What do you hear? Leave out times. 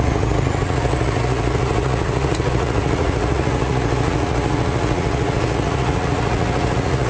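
A lorry's V8 diesel engine running steadily at motorway cruising speed, with road and wind rumble.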